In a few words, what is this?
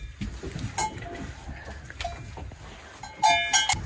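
goat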